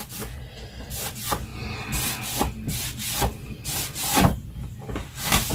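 Damp cloth rubbing gray paint over a white chalk-painted wooden board in faint, irregular swishing strokes, distressing the finish.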